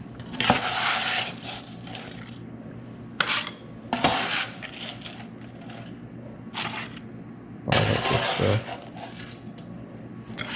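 A large plastic spatula scraping along a metal baking sheet as chicken tenders and tater tots are lifted off and set down on a ceramic plate, in about five separate scrapes with quieter gaps between.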